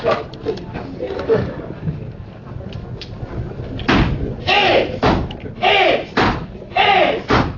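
Step team performing: one sharp stomp or clap early, then from about halfway in a run of loud, sharp hits from stomps and claps, each followed by a short shouted chant.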